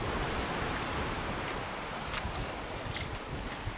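Sea waves washing on the shore, with wind gusting across the microphone.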